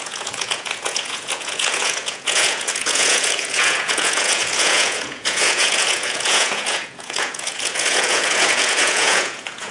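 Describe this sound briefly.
Paper wrapping crinkling as it is peeled off a rifle-scope sunshade.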